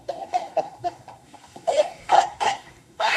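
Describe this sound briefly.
Young children laughing in quick repeated bursts.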